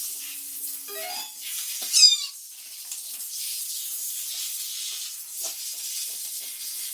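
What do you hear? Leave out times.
A handheld shower head hisses steadily as it sprays water over a wet cat, and the cat meows several times.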